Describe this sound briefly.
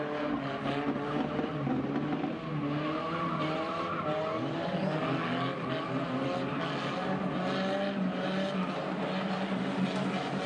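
Several banger race cars' engines revving, their pitch rising and falling, with tyres skidding on the loose track and scattered sharp knocks of metal contact.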